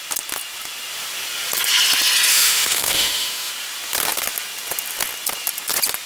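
Light clicks, taps and rustles of hands working on a bicycle's crank while a clipless pedal is greased and threaded on, in scattered bunches with short pauses between.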